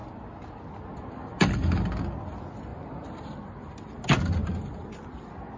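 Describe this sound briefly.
Small hinged plywood kennel doors being swung shut against the wooden box: four sharp wooden bangs, each with a short hollow boom.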